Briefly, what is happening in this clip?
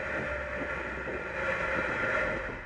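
Front-loading garbage truck running with its engine and hydraulics held at raised revs.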